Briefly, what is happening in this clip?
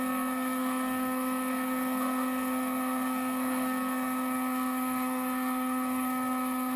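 Bixler foam RC plane's electric motor and pusher propeller running at steady cruise throttle, a constant buzzing whine that holds one pitch throughout.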